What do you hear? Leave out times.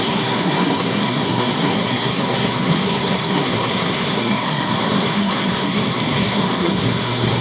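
Curtis GSG 3BLK commercial bulk coffee grinder running, its vertical flat steel burrs grinding whole beans to a drip coarseness with a steady motor hum under the grinding noise.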